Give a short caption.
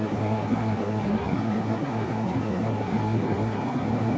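Steady machine hum: a low drone with a thin high whine over it, unchanging in level.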